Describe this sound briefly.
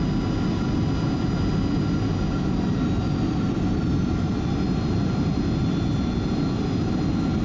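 Steady cabin roar of a Boeing 757-223 with Rolls-Royce RB211 engines on final approach, heard from inside the cabin: a deep even rumble with faint high whining tones, some drifting slightly in pitch.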